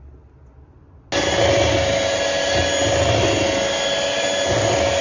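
Electric stand mixer running steadily at speed, its beater working eggs into creamed butter and sugar for a fruit-cake batter. It starts suddenly about a second in and cuts off suddenly near the end.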